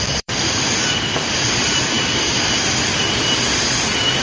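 Steady, noisy hiss and rumble from a wood cooking fire with a pot heating on it, with a brief cut-out about half a second in.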